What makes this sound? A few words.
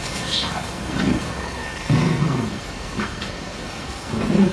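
puppy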